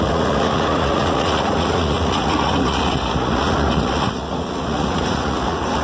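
Wind buffeting the microphone: a steady rushing noise that eases slightly a little after four seconds in.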